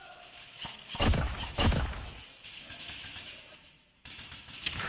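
Two loud thumps, one a little over a second in and another just under a second later, then lighter clicks and rustling near the end.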